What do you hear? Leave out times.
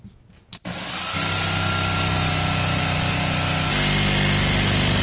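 Cordless jigsaw with a diamond blade sawing through a plaster wall.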